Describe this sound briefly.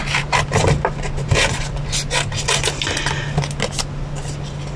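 Small scissors snipping through white card in many short, irregular cuts, with the card rustling and rubbing against the blades and fingers between cuts.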